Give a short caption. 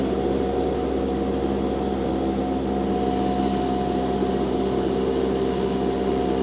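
Cessna 172's piston engine and propeller running steadily in flight, heard inside the cabin as a constant drone of several tones over a rushing hiss.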